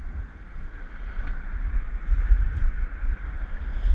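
Wind rumbling on the microphone of a head-worn camera, growing stronger about two seconds in, over faint water sounds from a kayak being paddled on a calm sea.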